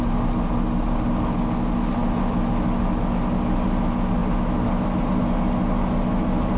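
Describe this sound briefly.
Heavy diesel engine running at a steady, unchanging speed, a constant low drone.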